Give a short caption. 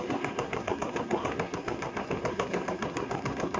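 Boat engine running steadily with an even, rapid pulse.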